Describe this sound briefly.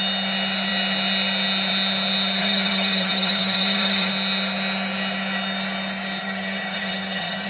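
EagleTec EA-TL1530ST4 CNC woodturning lathe turning a wooden pool cue, its saw-blade tool spinning at 18,000 rpm as it cuts the spinning blank.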